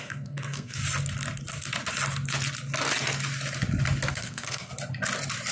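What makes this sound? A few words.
plastic wrap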